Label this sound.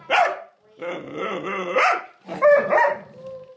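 dog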